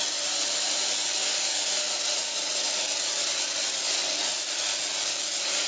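Home-built spark-gap Tesla coil running, with an electrical discharge streaming from its toroid: a steady, loud hiss.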